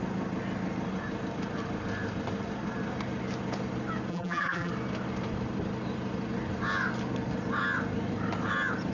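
A crow cawing four times: one harsh caw about halfway in, the loudest, then three more about a second apart near the end. A steady low hum runs underneath.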